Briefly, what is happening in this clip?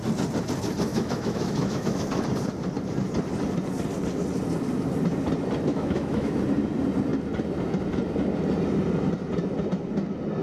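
Two Caledonian Railway steam locomotives double-heading a passenger train and working hard past at speed.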